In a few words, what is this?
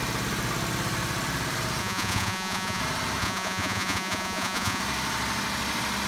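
diesel generator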